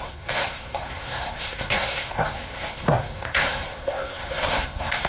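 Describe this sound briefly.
Hands squishing and kneading raw minced meat mixed with egg and onions in a plastic bowl: soft, irregular wet squelches.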